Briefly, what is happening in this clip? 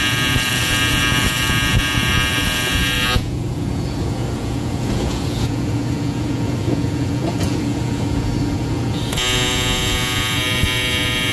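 AC TIG welding arc on aluminum from a Miller Dynasty welder at about 110 amps.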